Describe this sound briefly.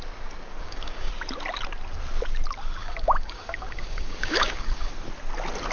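River water splashing and gurgling around a rainbow trout held in the shallow current, over a steady low rumble.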